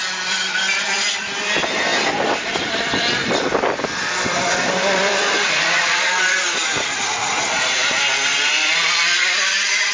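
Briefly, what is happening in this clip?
Racing kart engines revving high as karts lap the track, the pitch rising and falling with the throttle through the corners.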